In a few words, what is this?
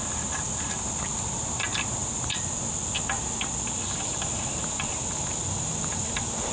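insects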